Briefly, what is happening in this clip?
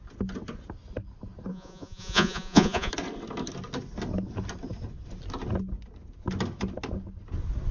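Screwdriver and hand work inside a Toyota Yaris front door.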